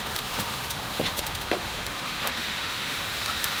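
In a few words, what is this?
frying egg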